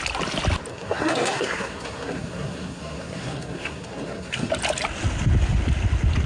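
Wind rumbling on the microphone over shallow water trickling among shore rocks, easing off in the middle and picking up again near the end, with a few light knocks and taps.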